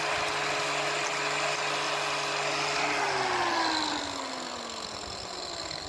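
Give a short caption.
Corded angle grinder, drawing its power from a portable power station, switched on after a few clicks.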